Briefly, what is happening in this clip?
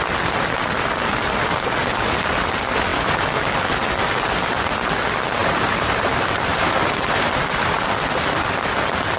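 Steady rain falling: an even, unbroken hiss with many small individual drop ticks through it.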